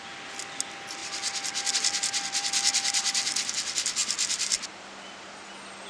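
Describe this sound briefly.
Pounded rice flour being sifted through a steel sieve onto a brass plate.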